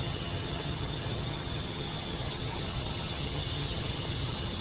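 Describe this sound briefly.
Crickets and other insects chirping steadily, with short trills coming and going, over a low steady rumble.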